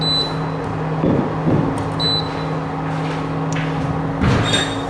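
A stainless steel pot set down on an induction cooktop's glass top with a couple of soft knocks, and shifted again with a brief clatter near the end. A running induction cooktop hums steadily underneath and gives two short high beeps about two seconds apart.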